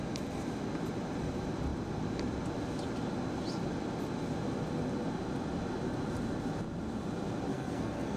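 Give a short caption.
Car driving: steady road and engine noise heard from inside the cabin.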